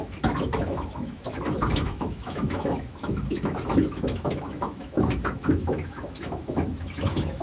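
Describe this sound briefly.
Small waves lapping and slapping against the hull of a small boat, an irregular run of soft splashes and knocks.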